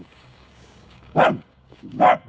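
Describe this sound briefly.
Finnish Spitz barking in excited play: a string of short, separate barks.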